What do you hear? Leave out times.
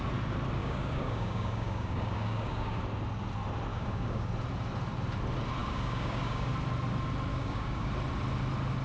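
Tricycle's small Honda motorcycle engine running steadily under way, with road and wind noise, heard from inside the sidecar.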